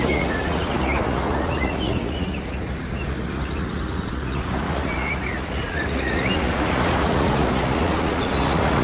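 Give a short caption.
Outdoor ambience: small birds chirping, with a couple of quick trills, over a steady rushing noise that swells and eases.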